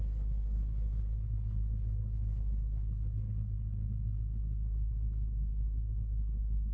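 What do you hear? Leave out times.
BMW E92 M3's 4.0-litre V8 with an Akrapovic exhaust running at idle, heard from inside the cabin as a steady, loud low hum.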